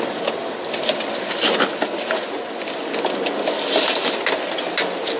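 Cabin noise of a moving car, a steady road-and-engine hum, with several sharp clicks or knocks, the loudest about four and a half seconds in.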